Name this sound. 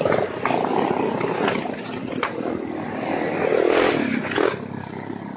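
motorcycle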